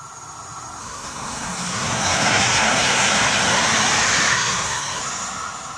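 Koleje Dolnośląskie electric multiple unit passing along the station platform: its running noise swells, is loudest from about halfway through for two or three seconds, then fades as it moves away.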